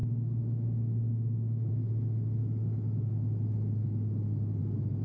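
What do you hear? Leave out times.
Turboprop airliner's engine and propeller, heard inside the cabin during takeoff and climb: a loud, steady drone with a deep hum.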